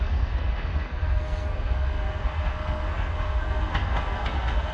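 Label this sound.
passenger train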